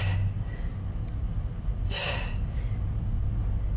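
A woman breathing out hard twice, about two seconds apart, with the effort of band-assisted dips.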